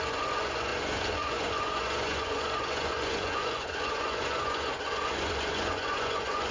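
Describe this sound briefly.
Bernina longarm quilting machine stitching in stitch regulated mode, its needle running fast as the head is moved across the quilt.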